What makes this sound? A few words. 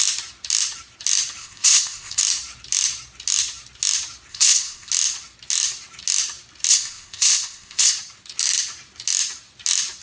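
winding mechanism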